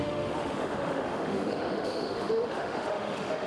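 Indoor futsal game in a reverberant sports hall: players' indistinct calls and the ball thudding on the court and off players' feet. Two brief high squeaks about one and a half seconds in.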